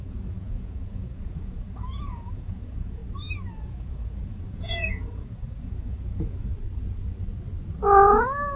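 Kittens mewing: several faint, short, high-pitched mews spaced a second or so apart, then one much louder, longer meow near the end.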